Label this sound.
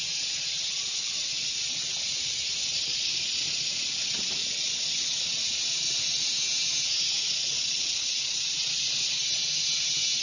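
insects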